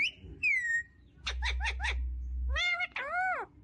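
Alexandrine parakeet calling: a rising then a falling high whistle in the first second, then a quick run of short chattering notes and two arching, word-like calls, with a low rumble under the chatter.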